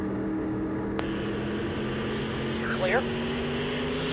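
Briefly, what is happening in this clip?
Modified race car's engine heard from inside the cockpit, running steadily under the driver.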